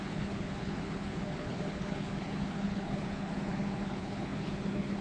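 Steady rush of white water churning across a low weir, with a constant low hum underneath.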